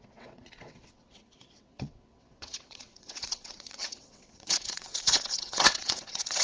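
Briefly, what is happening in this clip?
Foil wrapper of a Topps Strata football card pack being torn open and crinkled by hand.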